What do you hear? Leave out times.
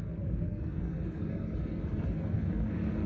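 Small propeller airplane flying low toward the listener, its engine drone growing steadily louder, with wind buffeting the microphone.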